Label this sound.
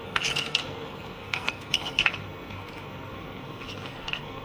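spoon stirring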